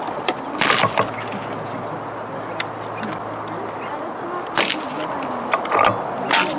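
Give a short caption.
A series of sharp cracks at irregular intervals, about eight in all.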